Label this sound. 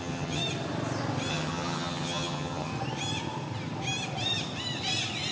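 bird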